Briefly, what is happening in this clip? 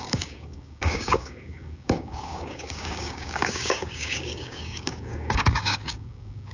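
An iPhone box being opened by hand: paper tearing, cardboard and paper packaging rustling and scraping, and several sharp clicks and taps.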